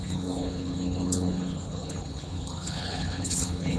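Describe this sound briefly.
Insects chirping steadily at a high pitch over a low steady hum.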